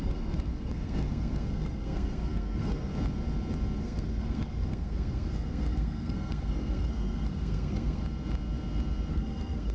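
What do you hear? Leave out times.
Cabin noise of a Boeing 737-400 climbing just after take-off, its CFM56-3 turbofans at climb power: a steady, loud, low rumble with faint steady whining tones above it, heard from inside the cabin.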